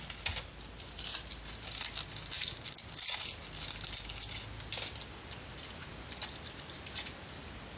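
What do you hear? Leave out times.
Hands handling a small paper tube and a nail on a sheet of paper: irregular taps and clicks.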